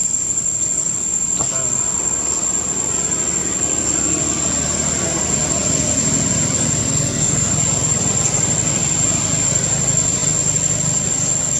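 A steady high-pitched insect drone with a low rumble underneath that swells through the middle and then eases off, and a short high chirp near the end.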